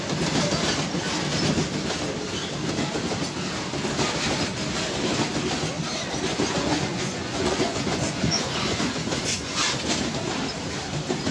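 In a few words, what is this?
freight train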